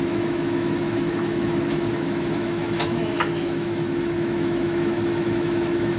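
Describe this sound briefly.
Steady machine hum holding one constant tone.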